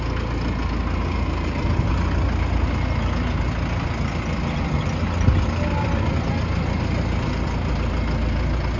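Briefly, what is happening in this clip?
Mahindra tractor's diesel engine running at low revs as the tractor drives slowly, a steady low rumble.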